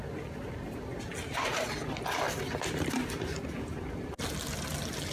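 Rabbit pieces simmering in gravy in a pan, a steady low bubbling, with a handful of short taps and clicks in the middle.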